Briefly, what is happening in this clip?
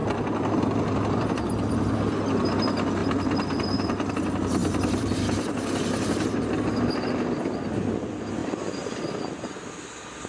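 Case CX130D long reach excavator's diesel engine working under hydraulic load as the boom and bucket dig and lift.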